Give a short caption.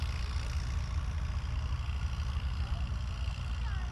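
Tractor engine running steadily at low speed, a deep even drone with no revving.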